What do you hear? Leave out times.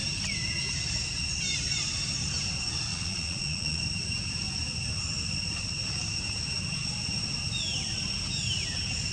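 Steady high-pitched insect drone holding one even pitch throughout.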